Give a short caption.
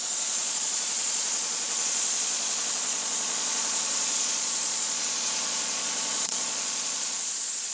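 Compressed air hissing steadily through a gravity-feed paint spray gun as it sprays paint.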